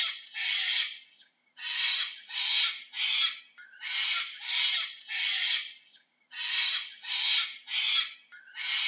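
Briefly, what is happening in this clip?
Cockatoo screeching.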